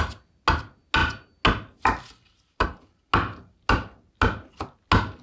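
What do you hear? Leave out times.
Bowl adze chopping into a black walnut crotch blank, hollowing out a bowl.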